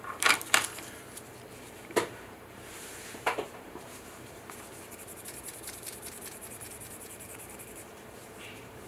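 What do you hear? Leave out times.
Sanding block rubbed back and forth over a 3D-printed UV-resin diamond, a steady fine scratching of rapid short strokes.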